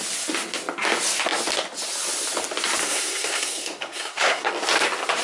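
Wrapping paper rustling and crinkling as it is folded and pressed around a gift box, with a run of louder, sharper crackles near the end.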